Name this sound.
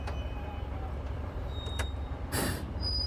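crane engine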